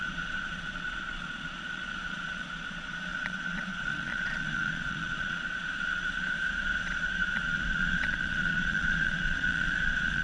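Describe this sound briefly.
Rushing airflow noise on the microphone of a glider in fast flight on a high-speed landing approach, with a steady high-pitched whine held over a low rumble.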